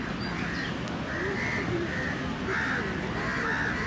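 Birds calling over and over, about five short calls, above a steady rush of flowing floodwater.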